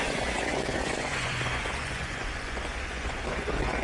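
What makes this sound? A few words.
rain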